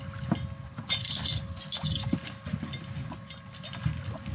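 Knocks and rustling splashes of a landing net and a freshly netted fish being handled aboard a fishing boat, with a sharp knock about half a second in and hissy bursts a second and two seconds in. Under them runs the boat motor's low steady rumble and a faint steady whine.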